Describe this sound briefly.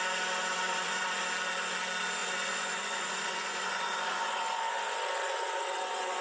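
Large radio-controlled scale helicopter running with a whine made of many tones.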